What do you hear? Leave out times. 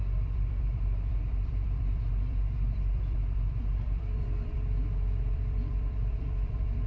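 Diesel engine of a construction machine running steadily at a constant speed, a low drone heard from inside the machine's cab.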